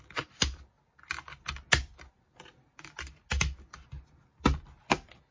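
Blu-ray discs being pressed onto the plastic hubs of a steelbook case's disc trays: a string of sharp, irregular clicks and light clatter.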